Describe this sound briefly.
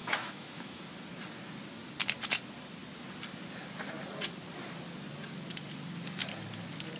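Small metal and plastic Beyblade top parts being handled and clicked together by hand.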